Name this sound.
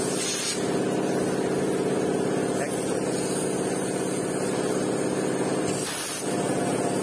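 engine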